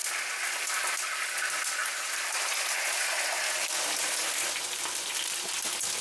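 Whole snapper frying in hot oil in a cast-iron skillet: steady sizzling with scattered crackling pops of oil.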